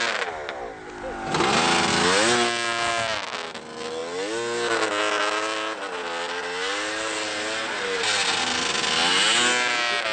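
Arctic Cat 600 two-stroke snowmobile engine revving up and down as the sled carves through deep snow. The revs pick up sharply about one and a half seconds in, then the pitch keeps rising and falling every couple of seconds.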